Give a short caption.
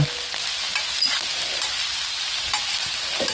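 Smoked sausage and diced vegetables sizzling on a hot Blackstone steel flat-top griddle, a steady hiss broken by about eight irregular sharp clicks and pops.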